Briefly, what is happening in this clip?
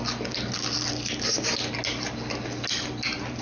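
Chewing and biting on fried pork spare ribs: a run of short wet clicks and mouth smacks, over a steady low hum.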